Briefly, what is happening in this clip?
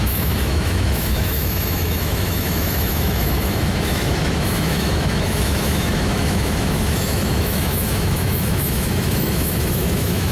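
Freight train cars rolling past with a steady rumble of wheels on rail.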